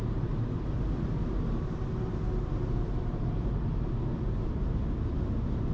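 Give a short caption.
Inside the cabin of a BMW X2 xDrive20i at high Autobahn speed.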